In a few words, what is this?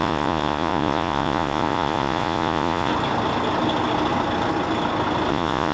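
truck engine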